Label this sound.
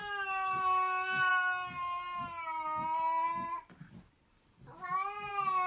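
cat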